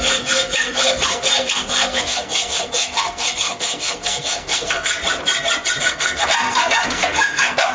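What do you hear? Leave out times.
Hacksaw cutting through a solid round steel bar held in a vise.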